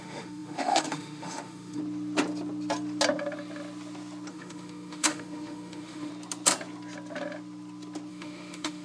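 Automatic record changer of a 1953 RCA 3-HES-5 record player cycling between records: a series of irregular mechanical clicks and clunks over a steady low hum.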